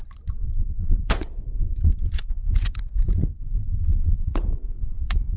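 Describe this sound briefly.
Gunfire: roughly thirty loud, sharp shots at irregular intervals, sometimes two or three in quick succession, over a steady low rumble.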